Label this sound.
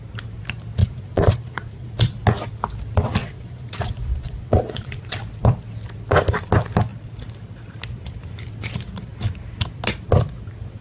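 slime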